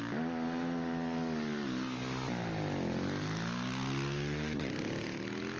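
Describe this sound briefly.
Supermoto-style motorcycle engines revving hard as the bikes accelerate up the hill, over and over. The pitch climbs, drops at each gear change or lift off the throttle, and climbs again.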